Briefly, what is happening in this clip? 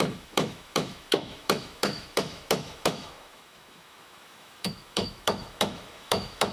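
Hammer striking a log porch rail: a few single blows.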